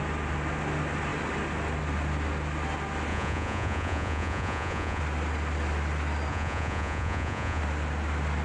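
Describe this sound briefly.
Indian Railways electric locomotive pulling in and drawing up alongside the platform, a steady low hum under the rumble of the train.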